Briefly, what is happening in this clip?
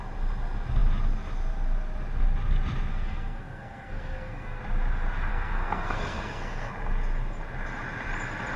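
Outdoor tornado warning siren winding down.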